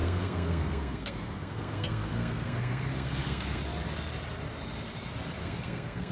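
Road traffic with a vehicle engine running close by, a steady low hum, with a few short sharp clicks scattered through it.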